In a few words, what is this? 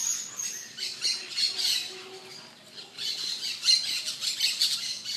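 bird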